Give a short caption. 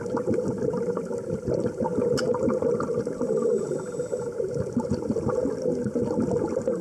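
Underwater sound picked up by a diving camera on a reef.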